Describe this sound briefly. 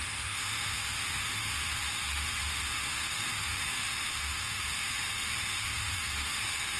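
Steady wind rushing and buffeting over the camera's microphone during a descent under an open parachute, mostly a low rumble.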